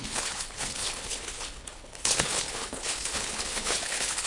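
Clear plastic accessory bags crinkling as hands handle them, a faint run of fine crackles that gets louder about two seconds in.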